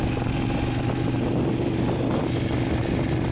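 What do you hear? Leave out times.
Motorcycle engine running at a steady, even pitch, heard from the rider's seat while riding. A few short knocks and rattles sound along the way.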